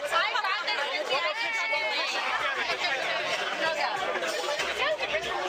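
Several people talking over one another at close range, a steady run of overlapping chatter and exclamations.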